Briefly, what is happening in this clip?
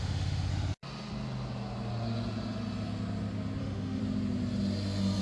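Motorcycle engines passing one after another on hairpin bends, with passing cars mixed in; engine pitch rises and falls as the riders change gear and open and close the throttle.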